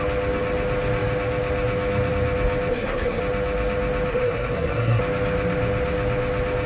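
A steady hum holding one constant tone, with weaker steady overtones over faint background noise, unchanging throughout.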